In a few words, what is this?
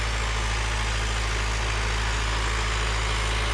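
tractor engine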